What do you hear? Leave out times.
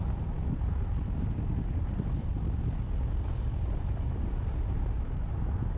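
Steady wind rumble on the microphone of a camera riding along on a moving bicycle, with a faint steady tone above it.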